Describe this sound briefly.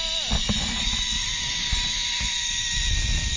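Zipline trolley pulleys running along the steel cable: a high whine that slides steadily down in pitch as the rider slows, over wind buffeting the microphone.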